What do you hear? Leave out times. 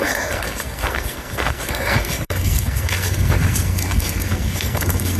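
Footsteps on a gravel path at a walking pace, a stream of short irregular crunches.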